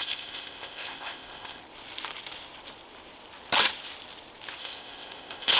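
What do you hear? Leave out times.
Dry spruce branches rustling and crackling as they are carried, with three sharp swishing cracks.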